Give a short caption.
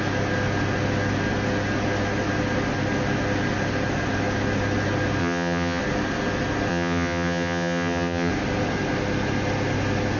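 Steady electrical hum with a hiss and a few constant tones, unchanging throughout.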